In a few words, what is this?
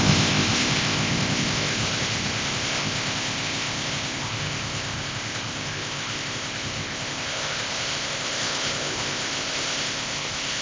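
rain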